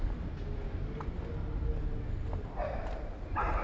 Ascolto il tuo cuore, città. I listen to your heart, city. Several chapters **SCROLL DOWN FOR ALL RECORDINGS** - It’s seven o’clock with bells on Tuesday in the time of COVID19 Soundwalk
"It’s seven o’clock with bells on Tuesday in the time of COVID19" Soundwalk
Chapter LXXXVII of Ascolto il tuo cuore, città. I listen to your heart, city
Tuesday, May 26th 2020. San Salvario district Turin, walking to Corso Vittorio Emanuele II and back, seventy-seven days after (but day twenty-three of Phase II and day ten of Phase IIB and day four of Phase IIC) of emergency disposition due to the epidemic of COVID19.
Start at 6:51 p.m. end at 7:17 p.m. duration of recording 26’09”
The entire path is associated with a synchronized GPS track recorded in the (kmz, kml, gpx) files downloadable here: